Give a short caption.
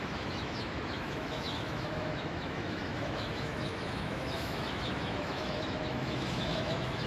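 Outdoor ambience.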